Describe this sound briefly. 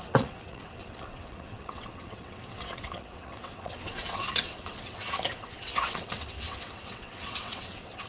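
Long metal spoon stirring soup in a large stainless-steel stockpot: soft, sparse clinks and scrapes of metal on metal.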